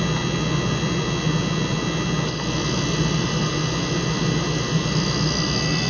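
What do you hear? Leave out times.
A small liquid-circulation pump and a small ultrasonic cleaner running together: a steady mechanical hum with faint steady high tones.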